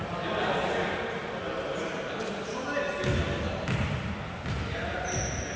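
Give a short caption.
Ball bouncing on a hardwood basketball court with short sneaker squeaks and players' voices, echoing in a large gym.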